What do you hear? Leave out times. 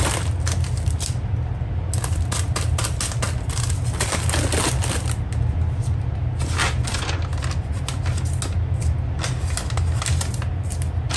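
Plastic bags and a paper sheet being handled, rustling and crinkling irregularly throughout, over a faint steady low hum.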